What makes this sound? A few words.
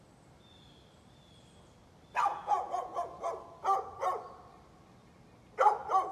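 dog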